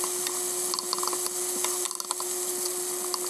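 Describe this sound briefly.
Fried rice with shrimp and green onion sizzling in a nonstick frying pan, with a spatula repeatedly tapping and scraping the pan as it breaks up clumps of cold rice.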